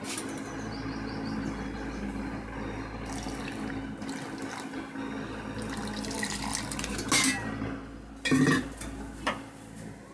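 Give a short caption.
Steel bowl and utensils clinking and knocking, with a few sharp clinks.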